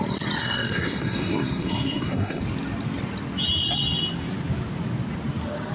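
Road traffic: a steady low rumble of vehicle engines, with a brief hiss about half a second in and a couple of short high tones near the middle.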